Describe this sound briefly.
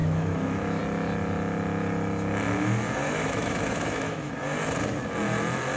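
Car engine held at high revs during a stationary burnout, spinning the tyres to make heavy smoke.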